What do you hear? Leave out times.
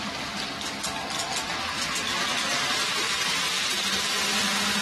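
N gauge model Class 43 HST train running on the layout track: a steady rolling hiss with rapid clicks of the wheels over rail joints and pointwork.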